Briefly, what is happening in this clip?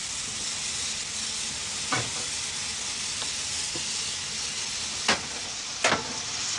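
Coal being dumped from a crane's drop-bottom bucket into a steam locomotive's tender: a few sharp knocks.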